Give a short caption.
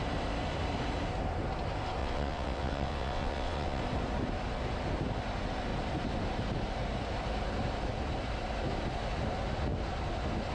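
BMW F700GS parallel-twin engine running at steady cruising speed under heavy wind rush on the microphone.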